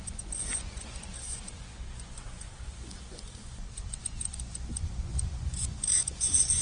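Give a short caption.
Spinning reel ticking rapidly in runs as a fish is played on a bent rod, over a low steady rumble.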